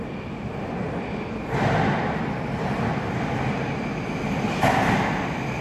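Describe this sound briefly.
Moscow metro train rumbling through the station, with a thin high whine over it.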